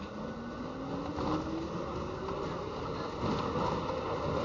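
R68 subway train's traction motors whining, rising steadily in pitch as the train accelerates out of the station. Wheel and track rumble grows louder underneath.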